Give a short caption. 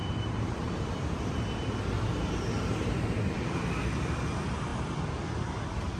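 City street traffic.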